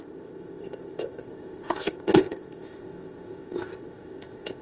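Small squishes and light clicks of a plastic dropper pipette being squeezed and tapping against a glass mixing bottle while dispensing thinner, a few scattered ticks with the loudest cluster about one and a half seconds in. A steady low hum runs underneath.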